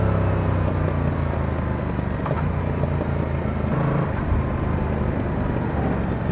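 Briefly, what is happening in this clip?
Yamaha XSR700's 689 cc parallel-twin engine running through an Akrapovic carbon full-system exhaust with the dB killer removed.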